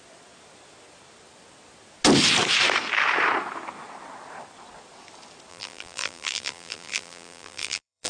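A single rifle shot fired at a coyote, sudden and loud, its report rolling away over about a second and a half. A few sharp clicks follow a few seconds later.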